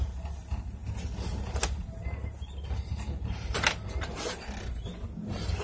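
A parked vehicle's engine idling with a steady low rumble, with sharp clicks or creaks about one and a half and three and a half seconds in.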